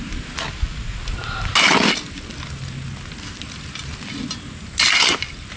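A small metal shovel scraping into a campfire's hot coals and ash twice, about three seconds apart, each a short gritty crunch, with the fire crackling faintly in between.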